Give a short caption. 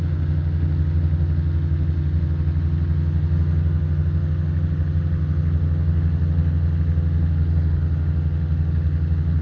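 Ultralight's 65 hp Rotax 582 two-stroke twin and three-blade Warp Drive propeller droning steadily in flight, holding an even pitch throughout.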